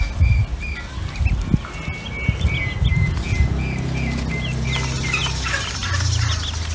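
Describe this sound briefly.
A flock of ducklings peeping in quick runs of short, high calls while they swim in a metal basin.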